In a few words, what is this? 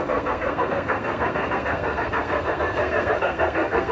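model train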